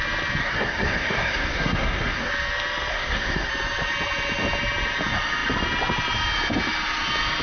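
Electric fishing reel motor whining steadily as it winds in line with a fish on, its pitch falling as it slows and stops near the end. Scattered light taps throughout.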